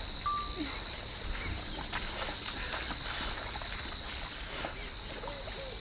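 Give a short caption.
Bush ambience: a steady high-pitched insect drone, with a few faint bird chirps scattered through it.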